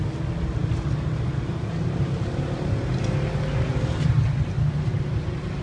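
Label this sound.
engine rumble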